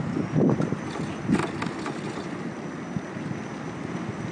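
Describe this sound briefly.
Wind buffeting the microphone on a moving bicycle, with a steady rumble from riding over the road and a few short knocks and rattles.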